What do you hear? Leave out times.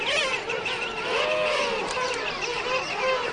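A king penguin colony calling.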